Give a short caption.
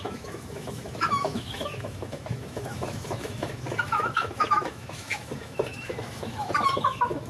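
A flock of farmyard fowl, with helmeted guinea fowl feeding on the ground, giving short clucking calls scattered throughout.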